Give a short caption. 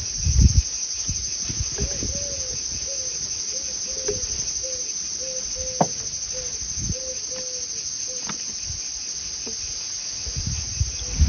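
Crickets chirping in a steady, high chorus.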